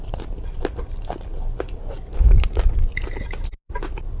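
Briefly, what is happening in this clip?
Close-up chewing and biting of crunchy food taken by spoon from a bowl, with many small crunches. The sound cuts out for an instant several times.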